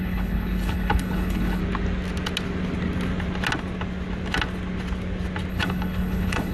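Screwdriver turning a screw out of the plastic frame of a Toyota RAV4 side-mirror housing: small sharp clicks, irregular and roughly one a second, over a steady low hum.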